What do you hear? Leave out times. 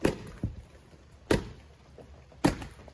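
Axe splitting firewood rounds.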